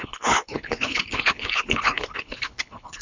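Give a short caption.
Close-miked eating.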